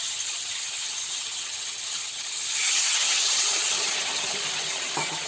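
Drumstick (moringa) pieces sizzling in hot oil in a kadai. About two and a half seconds in, water poured into the hot pan hisses louder in a rush of steam, then eases back to a quieter sizzle.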